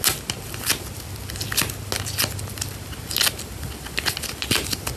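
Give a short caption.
Small plastic slime containers being handled and opened, and soft purple slime being pulled out of them and torn and stretched by hand: a run of irregular sharp clicks and crackles.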